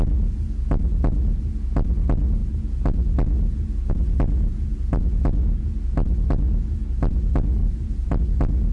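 A loud, steady low hum with sharp ticks repeating about two to three times a second, a throbbing pulse.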